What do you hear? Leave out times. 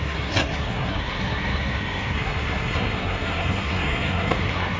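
Steady low rumble of semi-trucks, with a few brief sharp clicks.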